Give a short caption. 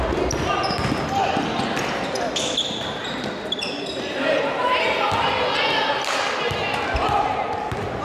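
Basketball game in a gym: a ball bouncing on the hardwood floor in repeated sharp knocks, with indistinct shouts and chatter from players and spectators echoing in the large hall. A few short high squeaks come through.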